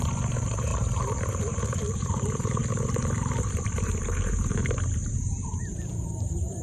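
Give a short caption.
Rice-paddy ambience: insects keep up a steady high-pitched drone over a low rumble, with scattered short bird calls.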